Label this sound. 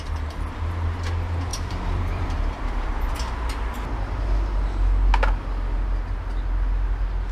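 traffic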